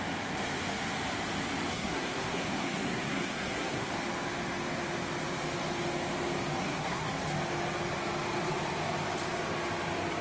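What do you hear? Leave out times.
Steady, unbroken rushing noise with a constant low hum running under it, like machinery or a ventilation blower running.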